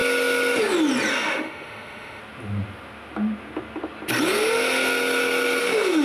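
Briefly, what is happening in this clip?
Bosch Easy Aquatak 100 electric pressure washer's 1100 W motor and pump running with a steady hum and hiss.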